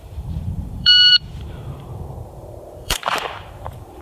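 Shot timer beeps once, about a second in. About two seconds later comes a single shot from a 9mm Smith & Wesson M&P 2.0 compact pistol, a miss on the steel target with no ring from the plate. Low wind rumble on the microphone underneath.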